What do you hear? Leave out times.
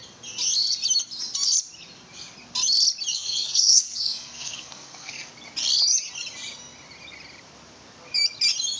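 Aviary birds, lorikeets among them, calling in a dense, nearly unbroken chorus of short, high-pitched chirps.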